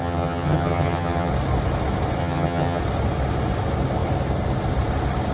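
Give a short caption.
Scania crane truck's diesel engine running steadily while it powers the Fassi knuckle-boom crane during a lift.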